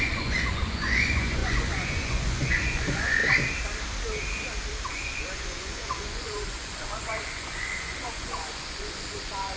Menghu Rd., Xizhi Dist., New Taipei City - Birds singing
Birds singing, Frog calls, Cicada sounds, The aircraft passing through, Binaural recordings, Sony PCD D50 (soundmap 20120716-24,25,27)
New Taipei City, Taiwan, 16 July, 08:27